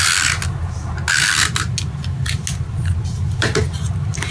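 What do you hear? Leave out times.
SNAIL tape runner laying adhesive on the back of a cardstock panel.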